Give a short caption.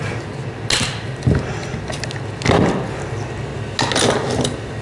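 Irwin quick-grip bar clamps being released one by one from a glued-up laminated white oak boat stem and set down on a wooden bench: a string of sharp clicks and clacks at uneven intervals, over a steady low hum.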